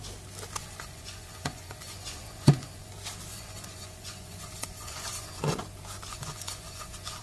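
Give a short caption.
Hands handling a stiff leather wallet.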